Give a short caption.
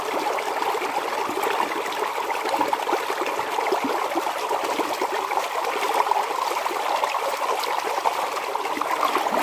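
Steady trickling and rushing of flowing water, with scattered splashes and drips as wet clothes are wrung out by hand.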